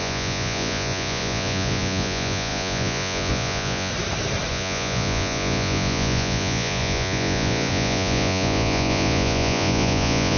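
Combine harvester running: a steady, even machine noise that grows slightly louder toward the end, with the rush of grain pouring from the unloading auger into a trailer mixed in near the end.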